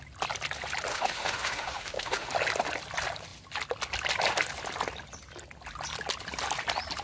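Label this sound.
water splashing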